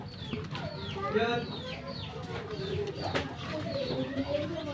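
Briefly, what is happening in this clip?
Background birds chirping in many short, downward-sliding notes, with faint voices behind.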